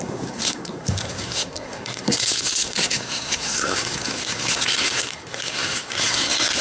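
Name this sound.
packaging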